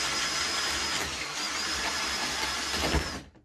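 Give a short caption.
Cordless drill driving a hole saw through a tinted plastic enclosure panel. It cuts in two runs: a long steady run with a high motor whine, a short break with a few knocks.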